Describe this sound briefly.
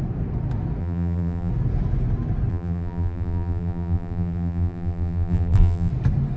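Steady low rumble of engine and road noise from a moving car, heard from inside the cabin.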